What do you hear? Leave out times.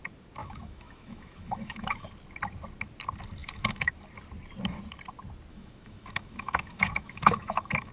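Choppy water slapping against a plastic sit-on-top kayak's hull, with irregular knocks and clicks from the boat and from the rod and reel being worked against a hooked fish.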